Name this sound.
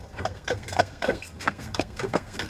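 horse hooves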